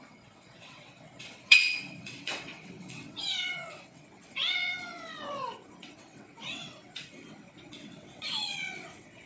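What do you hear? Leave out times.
Young domestic cat meowing repeatedly, about five meows.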